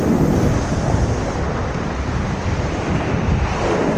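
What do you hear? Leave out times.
Wind buffeting an action-camera microphone, mixed with the rushing hiss of breaking surf and whitewater around a kiteboard.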